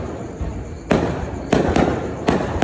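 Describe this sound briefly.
Aerial fireworks bursting overhead.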